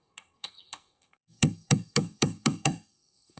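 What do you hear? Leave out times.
Repeated chopping blows from a hand tool: a fast, loud flurry of strikes.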